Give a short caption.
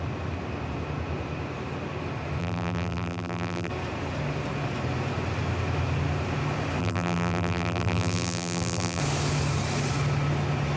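Diesel trains moving through a station.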